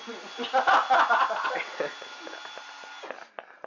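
Cordless drill motor running at a steady, high whine for a little over three seconds, spinning a rag doll held under its chuck, then stopping.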